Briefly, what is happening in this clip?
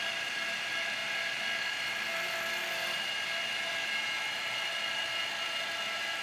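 TOS FN20 milling machine dry face-milling a small part with a face mill: a steady whine of several tones over a hiss.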